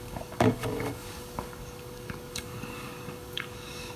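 A drinking glass of juice being picked up and drunk from: one sharp click about half a second in, then a few faint clicks.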